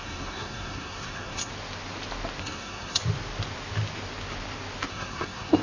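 Guinea pig eating dried food from a ceramic dish: faint scattered clicks of chewing and food against the dish, with a few soft low thumps about three seconds in and two sharper clicks near the end.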